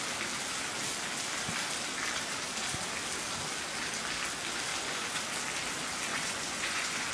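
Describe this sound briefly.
Steady rain falling, an even hiss with fine scattered patter of drops.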